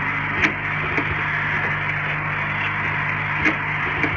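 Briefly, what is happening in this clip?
YX-50G rotary essential-oil filling, plugging and capping machine running with a steady mechanical hum and clatter.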